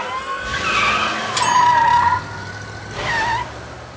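Car tyres screeching in two bursts, a longer, louder one about one and a half seconds in and a shorter one near the end, as the car swerves and brakes hard.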